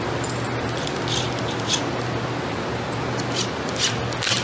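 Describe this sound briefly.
A few light metallic clicks and clinks of a small fastener being handled and set onto an impact driver's bit.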